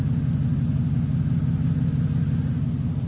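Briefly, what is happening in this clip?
Ford 5.4 Triton V8 engine of a 2004 F150 idling steadily with a low, even rumble.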